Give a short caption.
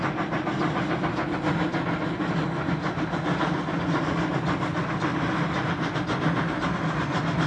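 A freight train's cars rolling past, the wheels clicking steadily over the rail joints.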